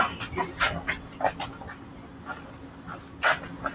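Breathless panting and gasping laughter from boys winded by play-wrestling: a run of short, quick breaths that fade out, then one louder gasp near the end.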